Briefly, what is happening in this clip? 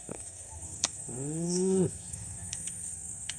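Steady high-pitched chirring of crickets.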